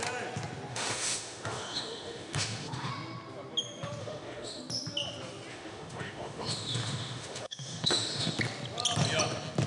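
Basketball being played on an indoor hardwood court: sneakers squeaking in short high chirps and the ball bouncing, echoing in a large hall, with a sharp bang about eight seconds in.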